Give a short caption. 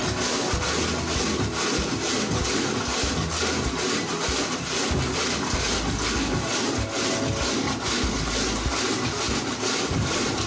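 Curd being churned in a steel pot with a hand-pulled bamboo churning rod spun back and forth: a rhythmic swishing and sloshing as the curd is beaten to bring up the butter.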